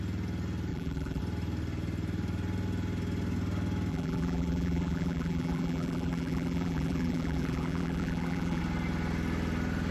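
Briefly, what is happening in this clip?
Small tractor's engine running steadily.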